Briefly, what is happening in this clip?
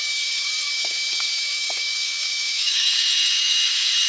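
Hand-held hair dryer running, a steady faint hiss with a thin high whine.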